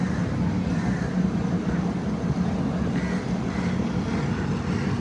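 Jet ski engine running with a steady drone.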